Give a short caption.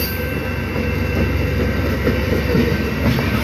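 Bilevel passenger train pulling into the platform cab car first, its rumble building as the cars roll past, with a thin steady squeal from the wheels.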